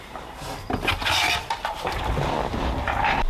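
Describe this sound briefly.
Dakota Lithium 23Ah battery case being opened by hand.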